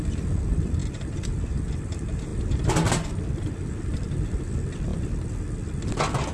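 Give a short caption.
Steady low rumble of wind buffeting the microphone and wheels rolling on a paved path while riding.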